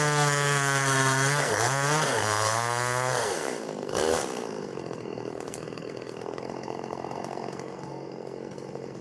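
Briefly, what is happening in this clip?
Chainsaw running at high revs.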